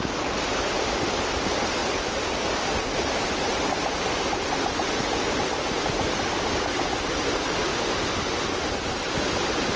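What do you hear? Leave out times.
Shallow rocky stream rushing steadily over stones and small cascades.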